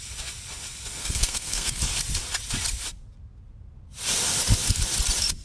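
Compressed-air blow gun hissing in a long blast that cuts off about two and a half seconds in, then a second blast of about a second and a half.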